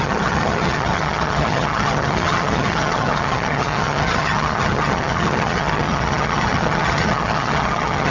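Cessna 172's piston engine and propeller running steadily, heard from inside the cabin while the plane rolls out along the runway after landing.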